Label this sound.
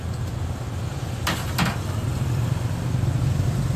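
vehicle engine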